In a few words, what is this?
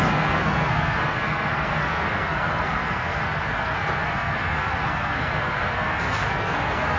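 traffic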